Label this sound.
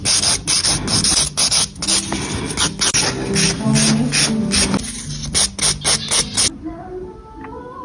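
nail file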